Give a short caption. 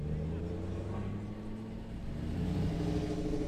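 A vehicle engine running close by.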